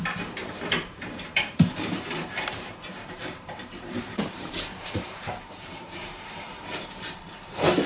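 A raccoon clambering on wooden wall bars: scattered knocks and scratches of its claws on the wooden rungs and boards. A louder scuffle with a short animal call comes about seven and a half seconds in.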